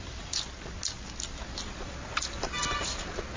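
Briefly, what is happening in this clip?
Close-miked eating.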